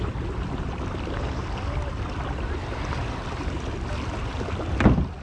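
Pedal kayak moving through calm water: a steady wash of water along the hull with wind on the microphone, and one loud thump about five seconds in.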